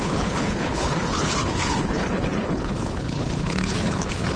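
Riding a Sur Ron electric dirt bike: heavy wind buffeting on the microphone, with the motor's faint whine wavering in pitch over the first couple of seconds and scattered short clicks later on.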